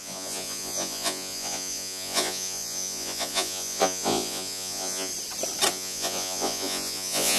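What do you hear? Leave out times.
Trickling water with a steady high-pitched hum over it and scattered small clicks and knocks.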